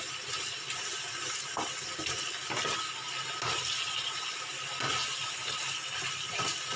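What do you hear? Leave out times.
Chicken, pineapple and mushroom pieces sizzling in a sauce in a non-stick wok, with a wooden spatula stirring and knocking sharply against the pan at irregular intervals.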